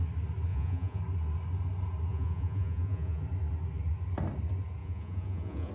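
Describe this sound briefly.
Steady low rumble inside a standing passenger train carriage, with a few sharp clicks and knocks.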